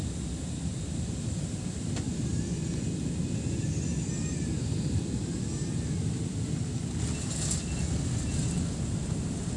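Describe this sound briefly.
Airliner cabin noise during landing: a steady, loud low rumble of jet engines and rushing air heard from a window seat as the jet comes down onto the runway and rolls along it.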